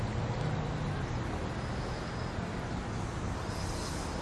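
Steady low background rumble with a faint low hum underneath, unchanging throughout.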